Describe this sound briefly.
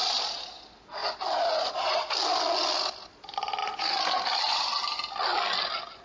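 Tiger growling.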